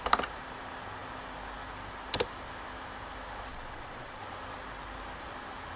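A few sharp computer mouse and keyboard clicks over a steady background hiss: one about a third of a second in, another about two and a half seconds in, and a fast run of key taps starting at the very end.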